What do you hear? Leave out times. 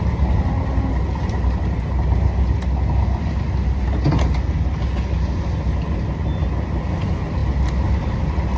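Motorboat engine running steadily at low speed.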